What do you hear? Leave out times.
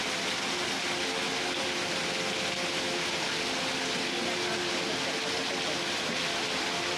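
Steady rush of an artificial rock waterfall splashing onto stones, with faint voices under the water noise.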